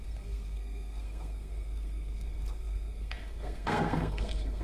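A printed circuit board and bench tools being handled, with rustling and clattering in the last couple of seconds and a louder knock near the end, over a steady low hum.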